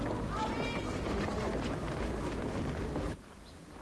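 Wind rumbling on the microphone outdoors, with indistinct voices in the background. The sound cuts off suddenly a little over three seconds in, leaving a quieter background.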